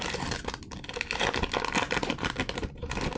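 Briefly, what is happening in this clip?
Foil booster-pack wrapper of Magic.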